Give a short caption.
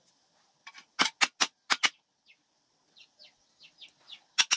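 Sharp knocks of a tool striking a wooden pole, coming in quick bursts of several strikes with short pauses between.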